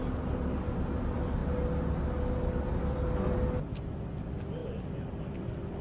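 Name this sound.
vehicle engine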